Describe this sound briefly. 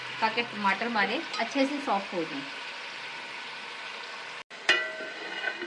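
Tomato masala sizzling in an aluminium pot while a steel ladle stirs and scrapes against the pot.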